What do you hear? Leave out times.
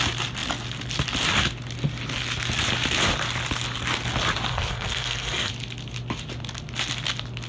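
Plastic bubble mailer being opened and the plastic-wrapped package inside handled.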